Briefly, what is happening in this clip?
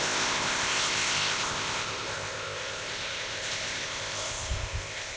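Crop-spraying multirotor drone's propellers humming steadily in flight, the sound fading as it flies away.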